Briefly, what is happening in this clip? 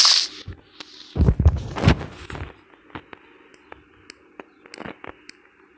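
Hand work on wooden pieces.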